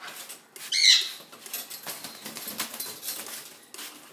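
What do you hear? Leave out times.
Metal shower-curtain rings and rod clinking and rattling as macaws climb and flap on them, with feathers rustling.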